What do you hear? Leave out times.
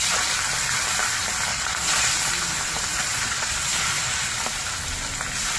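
Pieces of aar fish frying in hot mustard oil in a kadai.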